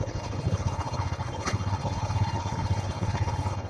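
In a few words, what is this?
motorcycle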